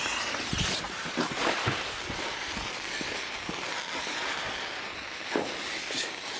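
Firework going off: a continuous fizzing hiss with many crackles and sharp pops, the loudest about a half, one and a half and five and a half seconds in.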